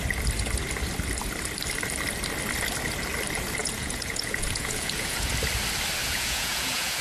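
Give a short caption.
Water from garden waterfalls splashing and trickling into ponds.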